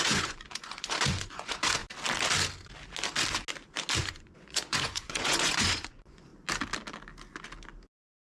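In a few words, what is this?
plastic bag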